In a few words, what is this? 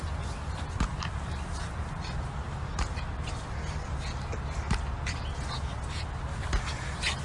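beach ball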